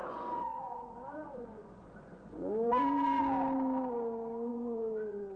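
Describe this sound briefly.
Eerie, drawn-out animal howls. Several overlapping cries gliding in pitch come first.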